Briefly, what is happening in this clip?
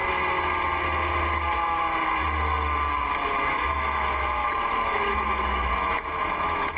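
Motorcycle engine and wind noise while riding, with the engine pitch rising and falling through the gears.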